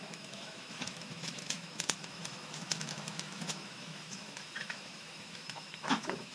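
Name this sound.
frying oil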